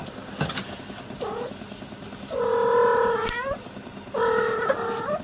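Cat meowing: a thin high mew near the start, a short call about a second in, then two fuller meows about a second long each, a second or so apart. The mother cat is calling to her kitten to coax it down. A single sharp click falls between the two long meows.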